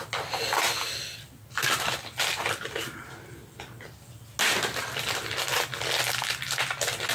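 Small plastic blind-pack toy package being handled and crinkled. A few soft clicks come first, then a single sharp snap about four and a half seconds in, followed by steady crinkling and crackling of the packaging.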